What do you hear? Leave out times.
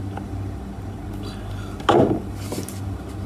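Small screwdriver clicking against a terminal screw in a three-pin mains plug as it is tightened, a few sharp clicks.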